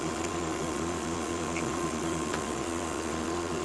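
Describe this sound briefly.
TIG welder running while a metal pedal bracket is tack-welded.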